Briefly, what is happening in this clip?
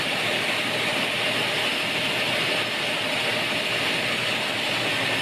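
Cummins diesel engine of a standby generator set running steadily at constant speed, loud and even, with its fan drive belt newly replaced and the tensioner removed.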